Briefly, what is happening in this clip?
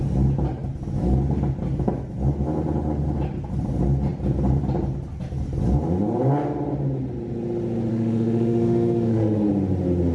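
Ford Mustang Shelby GT350's 5.2-litre flat-plane-crank V8 running.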